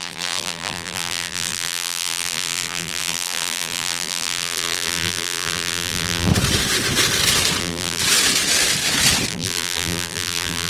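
Thin plastic slow-cooker liner bag crinkling and rustling as it is unfolded by hand and spread into a crock pot, with irregular crackles throughout.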